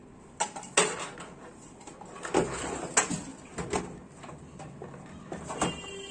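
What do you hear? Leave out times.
An SMPS power supply unit being pushed and slid into a steel computer cabinet.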